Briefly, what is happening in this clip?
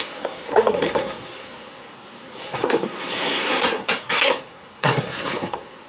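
Small cameras and their box being handled on a tabletop.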